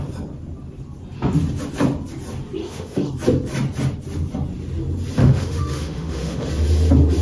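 A cloth wiping and rubbing the underside of a kitchen range hood, with scattered light knocks and clunks as the hood is handled.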